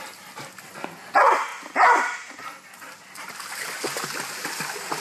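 Chocolate Labrador retriever barking twice in quick succession, about a second in.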